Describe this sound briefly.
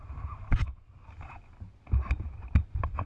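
Wind buffeting the microphone of a paraglider pilot's camera, with a steady low rumble, broken by many short clicks and rustles from the harness, lines and footsteps through grass.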